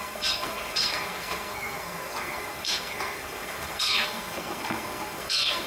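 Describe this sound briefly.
Short animal calls, each sweeping down in pitch, five in all.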